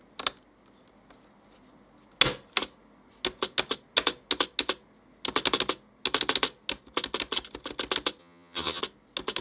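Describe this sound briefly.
Keycaps on an AJAZZ 308i keyboard snapped onto their switches one by one with sharp single clicks.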